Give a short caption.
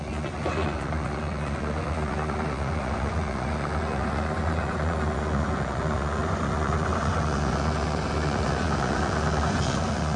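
Takeuchi TB260 mini excavator's diesel engine running steadily as the machine works, with a few light clicks and knocks.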